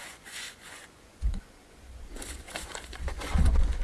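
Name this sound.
brush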